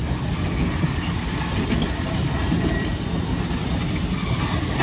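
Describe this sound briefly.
Nickel Plate Road 765, a 2-8-4 Berkshire steam locomotive, moving slowly with its passenger cars: a steady rumble of wheels on rail with hissing steam.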